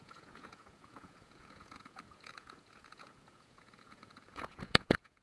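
Handling noise from fish being unhooked from a handline over a wooden boat: light crackles and rustles, then a few sharp knocks about four and a half seconds in, two of them loud and close together.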